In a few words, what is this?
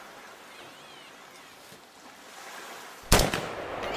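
rifle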